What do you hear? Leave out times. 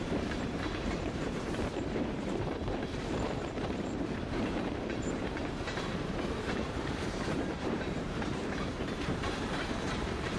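Freight train of open-top gondola cars and tank cars rolling steadily past, with a continuous rumble of wheels on rail and the clickety-clack of wheels over rail joints.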